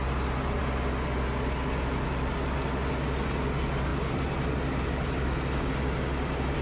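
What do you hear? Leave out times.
Farm tractor engine running steadily.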